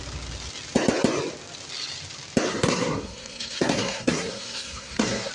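Aerial fireworks bursting overhead: about nine sharp bangs, several in quick pairs and threes, over a steady crackle of sparks.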